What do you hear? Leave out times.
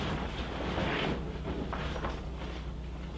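Soft rustling of nylon fabric as a stuffed underquilt sack is pushed down into a backpack and the pack's top is closed, in several short scuffs over a steady low hum.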